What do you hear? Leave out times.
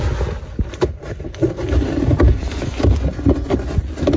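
Plastic trim and a rubbery gear gaiter being handled as the gaiter and its surround are lifted up the gear lever of a Citroen C1: low handling noise with several sharp clicks and knocks.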